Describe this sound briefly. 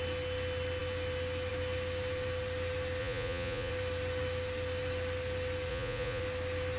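Media blasting cabinet in use: the blast gun gives a steady hiss of compressed air and abrasive grit striking a round metal stove part. Under it runs a constant hum with one steady tone.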